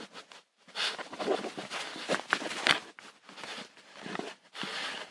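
Handling noise: a hand brushing and bumping against the recording device, an uneven run of rustles and knocks.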